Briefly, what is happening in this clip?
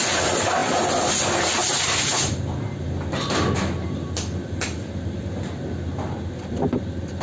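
Compressed-air blow gun blasting air over a Stanley circular saw to clear the dust: a short burst.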